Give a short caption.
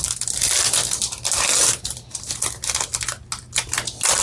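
Hands tearing open a foil Yu-Gi-Oh booster pack, the foil wrapper crinkling and ripping in several bursts.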